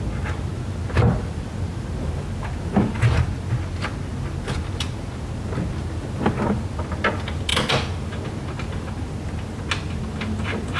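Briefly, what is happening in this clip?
Irregular light metallic clicks and taps of bolts being handled and set into the bolt holes of a platform panel, worked around to line up with nuts in 80-20 aluminium extrusion below.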